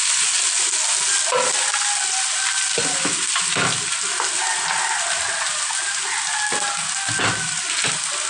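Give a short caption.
Onion, garlic and chopped lumpia shanghai sizzling in olive oil in a nonstick frying pan, with a steady hiss, while a spatula stirs them, scraping and knocking against the pan.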